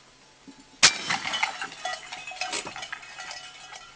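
A single sharp shot from an AirForce Texan big-bore air rifle about a second in, the loudest sound, followed by a run of irregular clanks and knocks, some with a short ringing tone.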